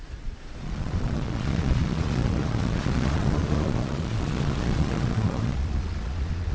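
Small boat under way: a steady engine hum under the rush of water and wind on the microphone, the engine note dropping lower about five and a half seconds in.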